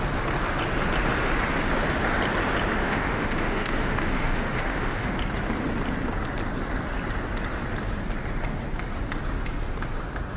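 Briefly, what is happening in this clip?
Audience applauding, a dense patter of many hands clapping.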